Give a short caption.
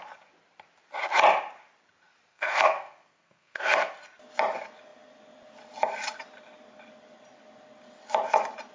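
Kitchen knife cutting potato and red onion on a wooden cutting board.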